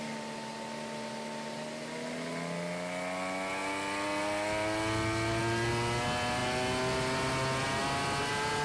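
Turbocharged Mazda 20B three-rotor rotary engine running under load on an engine dyno. It holds steady for about two seconds, then the revs climb steadily and get louder through a power run, and the sound cuts off suddenly near the end.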